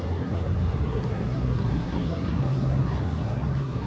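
Low hum of a motor vehicle engine running on the street, its pitch stepping up about a second in, over general street noise.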